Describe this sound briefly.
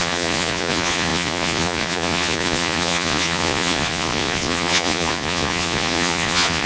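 Storm noise: strong wind on the microphone and heavy rain, a steady loud rush.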